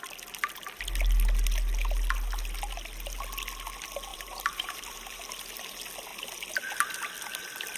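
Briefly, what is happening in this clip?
Melting ice in water.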